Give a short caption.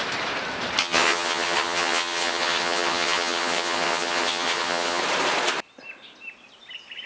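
Heavy downpour beating on clay roof tiles: a loud, dense hiss with many sharp drop strikes.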